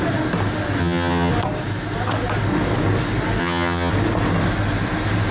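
Steady low drone of workshop machinery from a plastic jerry-can blow-moulding machine. It is broken by a few sharp clicks and knocks as a freshly moulded plastic can is handled, the loudest a little under two seconds in.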